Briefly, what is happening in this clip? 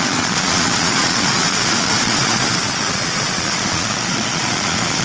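River in flash flood: a torrent of muddy water rushing past in a loud, steady wash of noise.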